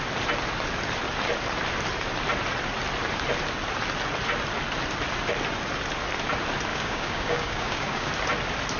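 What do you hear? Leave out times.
Steady rain, with scattered louder individual drops ticking through it.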